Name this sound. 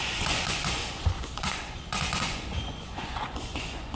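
paintball marker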